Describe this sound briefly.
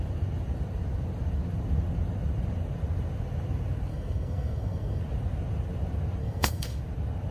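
Steady low rumble of distant road traffic.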